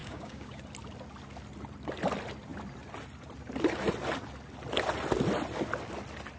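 Water splashing in irregular bursts against the side of a small wooden boat as a line is hauled in from the water, louder in the second half, with a few sharp knocks.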